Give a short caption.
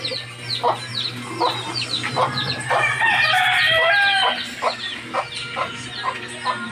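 Free-range chickens clucking.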